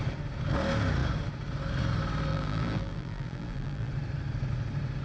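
Ducati XDiavel's 1262 cc L-twin engine running at low road speed. About half a second in there is a brief louder surge whose pitch falls away, like a throttle roll-off. Heard through a helmet-mounted microphone.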